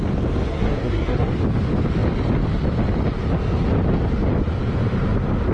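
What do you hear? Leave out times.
Steady wind buffeting on the microphone of a moving vehicle, mixed with low road and engine noise.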